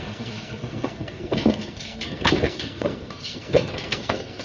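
A vehicle on the move along a road: steady engine and road noise, with several irregular knocks and rattles.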